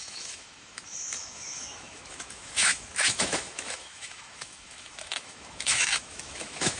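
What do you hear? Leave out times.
Machete chopping and splitting bamboo.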